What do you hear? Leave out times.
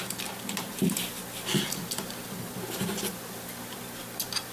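Scattered small metallic clicks and taps as the parts of a stripped Ruger Mark IV pistol frame are worked by hand: the sear nudged aside and the hammer assembly taken out. A steady low hum runs underneath.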